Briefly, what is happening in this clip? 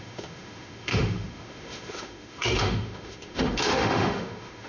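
Doors being opened and shut: a string of knocks and clunks.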